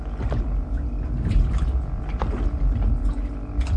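Small fishing boat at sea: a steady low engine hum with wind rumbling on the microphone, and a few light knocks scattered through.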